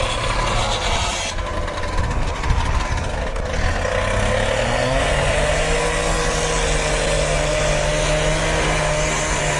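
Excavator's diesel engine running; about four and a half seconds in it revs up and holds a steady, higher note.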